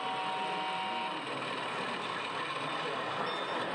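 Steady background hubbub of a crowded exhibition hall: a wash of indistinct voices and general noise. Two faint steady tones sound together and stop about a second in.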